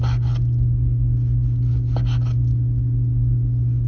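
Kitchen knife slicing through cooked pork belly onto a wooden cutting board: two short cutting strokes, one near the start and one about two seconds in. A steady low hum runs underneath.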